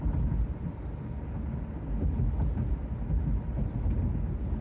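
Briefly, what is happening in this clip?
Car interior noise as it pulls away and drives at road speed.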